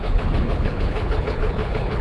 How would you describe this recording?
Sound from station construction